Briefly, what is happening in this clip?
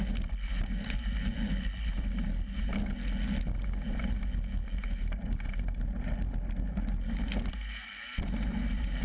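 A BMX bike heard from a camera under its frame.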